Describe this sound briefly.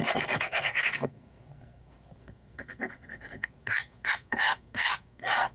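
Diamond-painting work: plastic resin drills clicking and rasping in a grooved plastic tray as a drill pen picks them up and taps them down, in runs of quick sharp clicks alternating with stretches of scraping.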